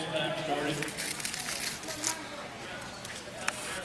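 A person's voice calls out briefly in the first second, then a steady background murmur with a few faint clicks and knocks continues.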